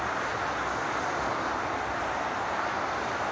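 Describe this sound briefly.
Dense motorway traffic passing at speed in both directions: a steady, unbroken rush of tyre and engine noise from many cars, vans and lorries.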